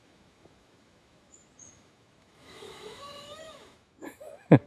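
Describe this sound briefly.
Swaying oak trees creaking in the breeze.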